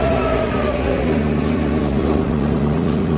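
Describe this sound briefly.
A BMW E36 325i's inline-six being cranked by the starter, a short pause.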